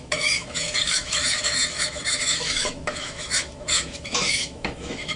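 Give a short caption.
Metal spoon stirring and scraping around a metal pot with many quick clinks, over the sizzle of curry powder frying in hot oil: the curry being 'burned' (toasted in oil) before the meat goes in.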